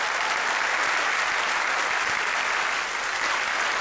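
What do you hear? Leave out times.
Large audience applauding.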